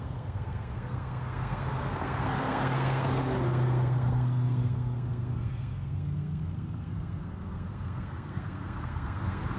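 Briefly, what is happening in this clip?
Car engines passing one after another, about five cars, each one's engine sound swelling and fading as it goes by. The loudest pass.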